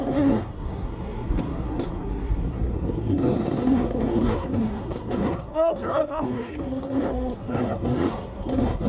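Two-stroke dirt bike engine revving up and down as it is ridden hard along a dirt trail, with the revs rising and falling in quicker blips in the second half.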